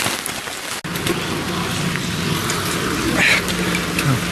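Heavy rain falling steadily. About a second in, a low steady hum joins underneath.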